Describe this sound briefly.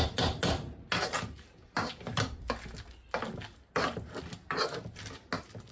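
Metal hand potato masher mashing boiled potatoes in a saucepan.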